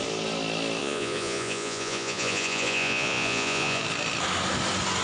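A motorcycle tricycle's small engine passes close by, its pitch falling slightly as it goes, with a high thin steady tone about halfway through.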